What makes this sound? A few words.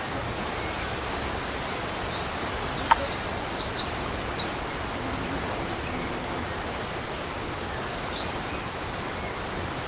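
insect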